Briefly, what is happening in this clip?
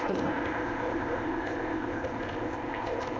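Steady hum of an indoor range's ventilation, with several sharp metallic clicks from a Walther P22 pistol being handled on the bench.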